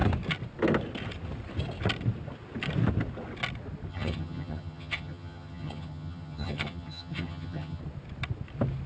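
Irregular knocks and clatter in an aluminum boat as a freshly landed coho salmon is handled in the landing net on the boat floor.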